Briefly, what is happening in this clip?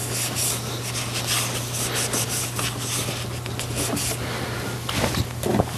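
Cloth shop rag rubbing and wiping over a metal part in soft, irregular strokes, over a steady low hum.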